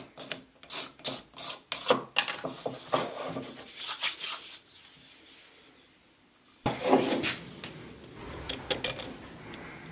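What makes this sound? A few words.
scraper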